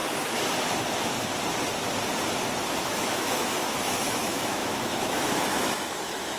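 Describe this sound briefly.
Ocean surf breaking and washing in a large swell: a steady wash of noise, with wind on the microphone.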